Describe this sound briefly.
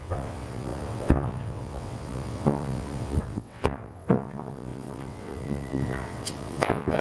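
Aerial firework shells bursting overhead.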